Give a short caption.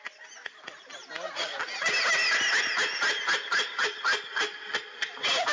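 Crowd of onlookers laughing.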